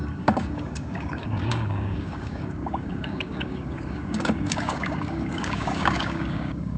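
Hands splashing and scooping through shallow muddy water while groping for fish, with scattered small splashes and drips over a steady low rumble.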